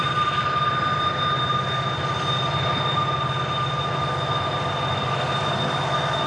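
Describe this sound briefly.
Double-stack intermodal container cars rolling past: a steady rumble of wheels on rail, with a continuous high-pitched squeal of wheel flanges grinding against the rail on the sharp curve.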